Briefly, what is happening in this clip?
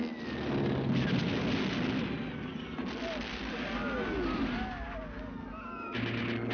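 Film battle sound: repeated explosions and gunfire, with people screaming and shouting as they flee.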